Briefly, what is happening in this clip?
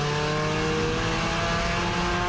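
Mercedes-AMG CLA45 race car's turbocharged four-cylinder engine heard from the cockpit at full throttle.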